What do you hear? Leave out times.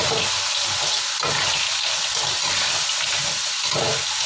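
Metal spatula stirring and scraping fried taro cubes through chilli sauce in a wok, with irregular scrapes and knocks against the pan over a steady sizzle.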